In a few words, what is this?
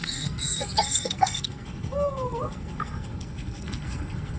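dog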